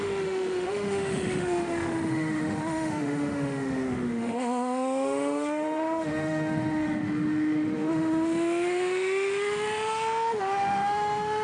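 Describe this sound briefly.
Yamaha R6 600cc inline-four sport bike engine at high revs on a race track, heard from on the bike. Its pitch climbs under acceleration and falls away into the corners, over and over, with a few abrupt steps where gears change. Wind rushes steadily.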